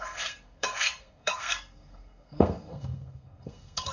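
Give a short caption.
Metal spoon scraping and knocking against the inside of a stainless steel pot while scooping out barbecue sauce: many quick strokes, each with a slight metallic ring.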